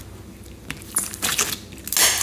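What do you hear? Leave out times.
Sticky slime being peeled from a plastic mold and stretched and squeezed by hand: wet crackling and popping squelches in irregular bursts, with quieter gaps between.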